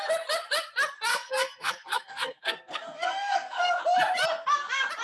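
Several women laughing together in quick rhythmic 'ha ha' bursts, about four to five a second, with longer drawn-out laughs in the second half: deliberate laughter-yoga laughter, heard through a video-call mix.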